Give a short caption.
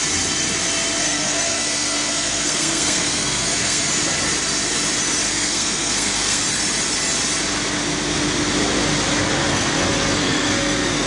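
Circular saws of a Wravor sawmill cutting line running and cutting timber: a loud, steady saw noise with a held hum.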